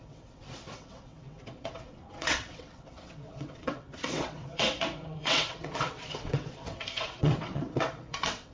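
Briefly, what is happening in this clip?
Irregular clicks and knocks from handling a metal card tin and hard plastic card holders on a glass counter as the tin is opened and emptied.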